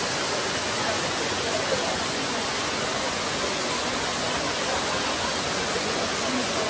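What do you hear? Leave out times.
Floodwater from a flash flood rushing through streets: a steady, unbroken rush of churning muddy water, with faint voices underneath.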